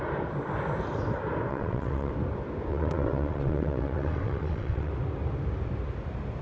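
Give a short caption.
Jet engines of an Airbus A321 climbing out after takeoff.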